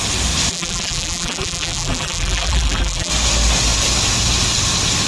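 Sugar syrup boiling in a small saucepan over a gas flame: a steady hiss with a few faint pops. The bubbles have thickened and are slow to burst, the sign that most of the water has boiled off as the syrup nears temperature for a pâte à bombe.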